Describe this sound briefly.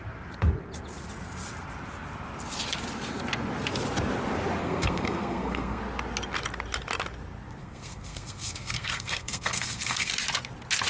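Handling noise from a phone camera being moved around: fingers rubbing and knocking on the microphone.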